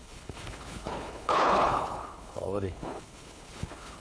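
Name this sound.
cricket bat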